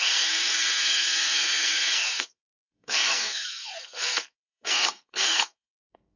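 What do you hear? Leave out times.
Makita 18 V cordless drill motor running at different trigger speeds.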